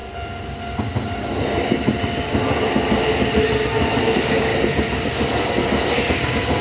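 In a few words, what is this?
train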